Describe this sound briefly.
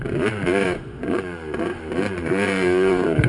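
Dirt bike engine revving up and down over and over as it climbs a rocky, rutted trail, with occasional sharp knocks.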